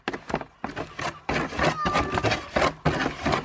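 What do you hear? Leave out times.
Cardboard box crackling, scraping and knocking as a goat kid pushes its head around inside it and shoves against the flaps. The rustles come in quick, irregular bursts.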